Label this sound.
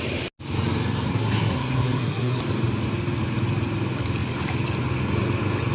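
street ambience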